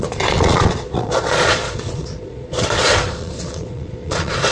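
Paper picture book rustling and handled as it is held up and moved. There are a few short, quiet rustles, and the loudest comes about half a second in.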